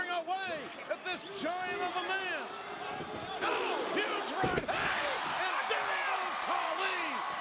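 A heavy body falling onto a wrestling ring's canvas mat, one loud thud about four and a half seconds in, amid shouting voices.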